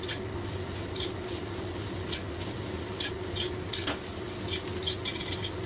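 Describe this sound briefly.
Rice being stir-fried in a wok: a metal spatula scrapes and taps against the pan in quick irregular strokes over a steady sizzle, with a steady low hum underneath.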